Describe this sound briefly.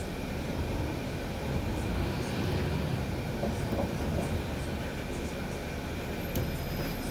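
Inside a NABI 416.15 transit bus under way: a steady engine and drivetrain drone with a constant high whine and body rattles.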